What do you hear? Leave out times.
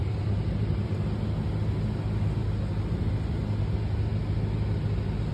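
Cessna 172's engine and propeller droning steadily as heard inside the cabin, a deep, even hum.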